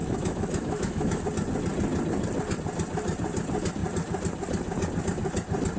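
Small engine of a motorized outrigger fishing boat idling steadily, with a regular sharp ticking running through it.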